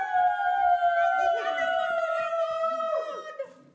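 A clown's toy horn sounding one long, loud note of several pitches at once. The note swoops up, sags slowly in pitch and cuts off shortly before the end.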